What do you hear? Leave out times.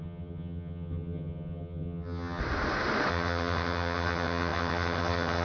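Noise from a car-mounted dashboard camera's microphone while driving: a low road rumble.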